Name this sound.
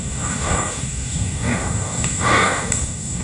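breathing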